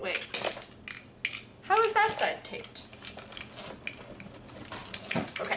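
A bunch of keys jingling while one key scrapes and saws at the packing tape on a cardboard box. The sound comes as irregular clicks and scratches.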